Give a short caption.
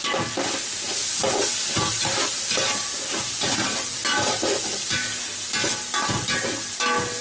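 Ginger, onion and garlic sizzling in hot oil in a metal pot as they are sautéed. A metal spoon stirs them, scraping and clinking against the pot many times at an uneven pace, the pot ringing briefly after some strokes.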